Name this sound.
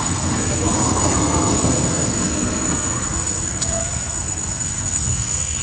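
rumble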